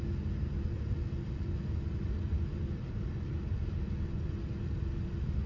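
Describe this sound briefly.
Cabin noise in a Boeing 787-10 taxiing: a steady low rumble from the engines at low thrust and the airliner rolling on the ground, with a faint steady hum over it.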